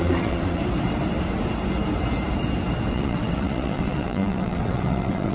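Train pulling slowly into an underground station: a steady rumble with a thin high squeal that fades out about four and a half seconds in.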